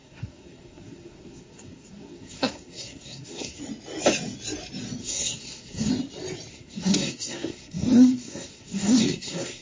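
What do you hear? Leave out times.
A sharpening stone rubbed back and forth along a knife blade in a Hapstone T1 guided sharpener.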